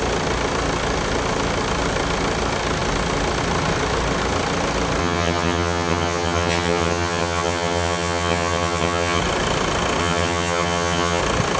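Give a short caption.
VW 1.9 TDI (AFN) four-cylinder turbodiesel idling steadily at about 1000 rpm, heard first from inside the cabin.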